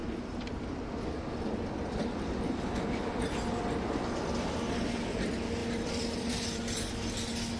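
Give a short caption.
A freight train rolling through, led by a CFR 060-DA diesel-electric locomotive.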